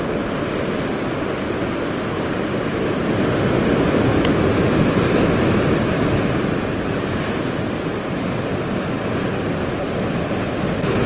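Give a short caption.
Sea surf washing over shore rocks.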